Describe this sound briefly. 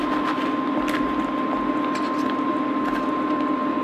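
A spoon stirring thick, bubbling chili in an enamelled cast-iron pot, with soft squishing and scattered small clicks and pops. Under it runs a steady hum with a thin high tone.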